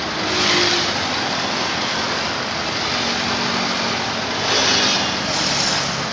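Steady road traffic noise, swelling louder about half a second in and again around four and a half seconds in.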